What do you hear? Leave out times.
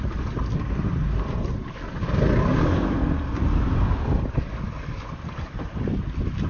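Wind buffeting the microphone over choppy sea, with water sloshing against the hull of a small outrigger boat.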